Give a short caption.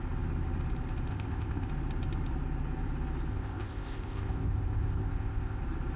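A fishing boat's engine running steadily, a continuous low drone.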